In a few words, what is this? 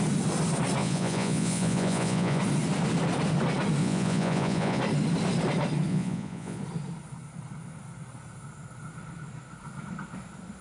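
passenger train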